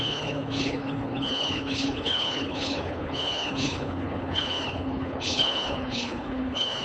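A bird yelling over and over: a dozen or so short, harsh, high calls, each sliding down in pitch, coming in uneven runs of two or three, over a faint steady low hum.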